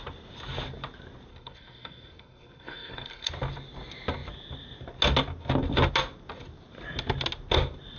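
Sharp plastic clicks and knocks as the plastic housing of a van's overhead video entertainment screen is pressed together and handled on a wooden table, several in quick succession in the second half, the loudest near the end.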